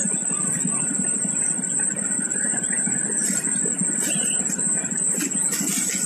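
Steady low background noise under a constant thin high-pitched whine. From about halfway in come soft crackling rustles of twigs and leaves as a spotted dove shifts about on its nest over its chicks.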